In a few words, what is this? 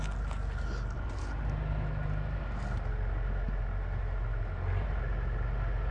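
vehicle engine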